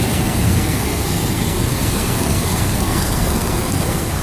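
Steady rain falling, an even hiss with no thunder, easing slightly near the end.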